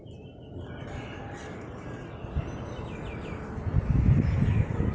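Birds calling over faint outdoor ambience, with a burst of low rumbling about three and a half seconds in.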